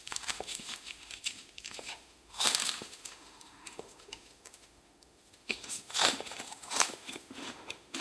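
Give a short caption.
Close-miked crunching and chewing of BHC Bburinkle fried chicken, its crisp seasoned coating crackling in irregular bites.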